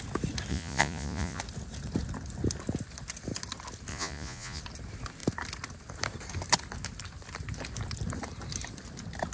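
Eight-month-old German Shepherd chewing on a small wooden stick: faint, irregular cracks and crunches as her teeth work the wood.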